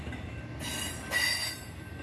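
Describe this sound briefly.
Double-stack intermodal container train rolling past, a steady low rumble of wheels on rail.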